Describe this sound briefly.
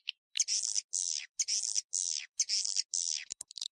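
Swiftlet mating calls, a recorded lure call of the kind played to draw swiftlets to a nesting house.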